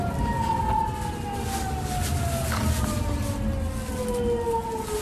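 Hitachi GTO-thyristor VVVF inverter and traction motor whine of a Kobe Municipal Subway 1000 series car, heard from on board over the rumble of the running gear. Several tones fall steadily in pitch together as the train slows down, with a single click about three seconds in.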